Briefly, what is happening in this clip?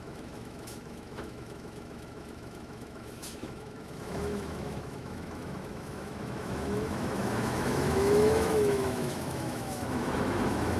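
1989 Nissan Diesel P-U33L city bus's diesel engine idling in neutral with a clatter.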